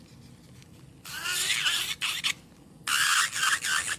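Electric nail drill with a white bit grinding under the tip of an acrylic nail to clean the underside. It comes in two short bursts of scraping noise with a wavering high tone, about a second in and again near the end, the second louder.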